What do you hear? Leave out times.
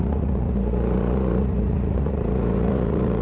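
Yamaha R7 sportbike's parallel-twin engine pulling at low speed.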